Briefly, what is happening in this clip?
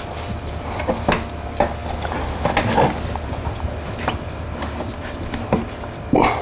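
Scattered metal clinks and knocks of a motorcycle's rear-axle spacers and axle being handled and fitted into the rear wheel hub.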